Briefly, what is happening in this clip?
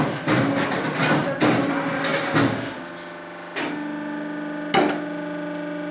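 Concrete block-making machine running, its electric motor humming steadily.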